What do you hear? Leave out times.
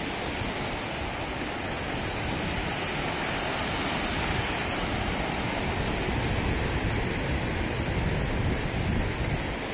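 Sea surf breaking and washing up a sandy beach in a steady rushing noise, with wind rumbling on the microphone.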